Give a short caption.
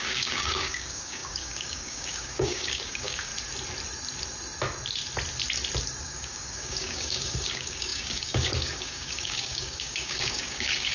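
Bathroom sink faucet running steadily, the stream splashing over hands and a doll's wet hair being rinsed under it, with brief irregular splashes.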